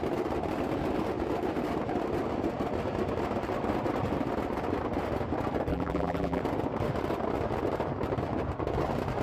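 Firecrackers in a burning Ravan effigy going off in a rapid, continuous crackle of bangs.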